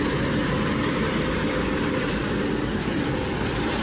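City bus driving up and passing close by: a loud, steady rush of engine and road noise with a low hum.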